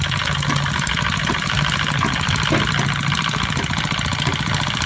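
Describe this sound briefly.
Doll dual-boiler toy steam engine (model 338/1) running steadily under steam, driving a belt-driven tin accessory, making an even mechanical running noise with a low steady hum.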